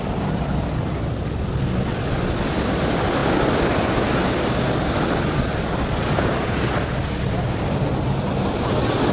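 Small waves breaking and washing up on a sandy shore, with wind buffeting the microphone in a steady low rumble.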